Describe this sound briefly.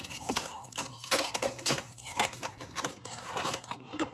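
Hollow ring-shaped ice packed with freezer frost, cracked and pulled apart by hand and crunched between the teeth.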